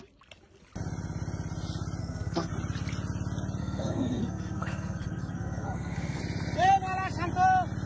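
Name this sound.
engine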